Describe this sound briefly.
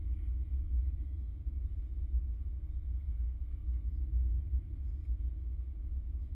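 Porsche 911 being driven, heard from inside the cabin.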